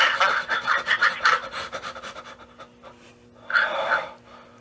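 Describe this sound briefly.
A young man panting heavily into a phone held against his mouth.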